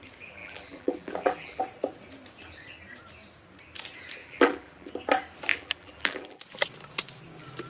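Irregular light taps and knocks of paper sheets and cardboard firecracker tubes being handled and pressed against a board as spinner casings are wrapped by hand.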